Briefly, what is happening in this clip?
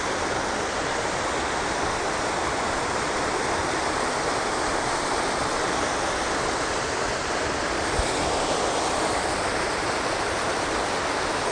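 Small waterfall cascading into a creek pool: a steady rush of falling water.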